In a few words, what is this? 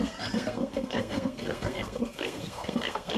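pig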